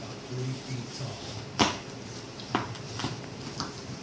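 Small dogs chewing on their toys: sharp clicks of teeth on the toy, the loudest a little under two seconds in and a few smaller ones after. Low grunting sounds come on and off through the first half.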